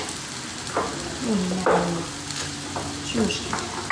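Chopped eggplant with chermoula frying in oil in a pan, a steady sizzle. Several sharp clicks and knocks sound over it, the loudest about two seconds in.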